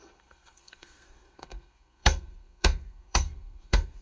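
A hammer striking the metal damper rod assembly of a bicycle suspension fork: a soft knock, then four sharp taps about half a second apart in the second half.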